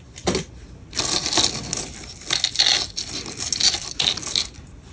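Packaging being opened and handled to get at the next piece of jewelry: a brief rustle about half a second in, then irregular rustling from about a second in that stops shortly before the end.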